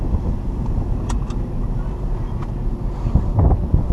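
Steady low rumble of a Volkswagen's engine and tyres heard from inside the cabin while driving slowly, with two light clicks about one and a half seconds in and a few dull knocks near the end.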